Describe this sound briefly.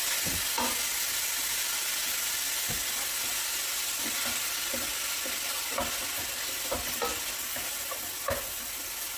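Ground beef frying in a pot with a steady sizzle that slowly fades, while a utensil breaks up the meat with scattered knocks and scrapes against the pot.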